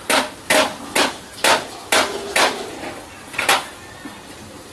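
Sharp knocks on the bare metal frame of a disassembled HP LaserJet Pro MFP M26a laser printer as it is handled: six at about two a second, then one more about a second later.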